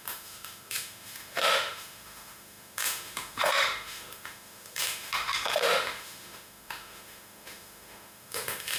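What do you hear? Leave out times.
Steamed sea crabs handled in plastic-gloved hands.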